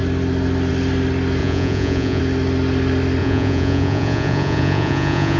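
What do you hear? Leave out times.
A Pilatus P-3 trainer's six-cylinder Lycoming piston engine and propeller running at low taxi power, a steady drone that grows slightly louder as the aircraft comes closer.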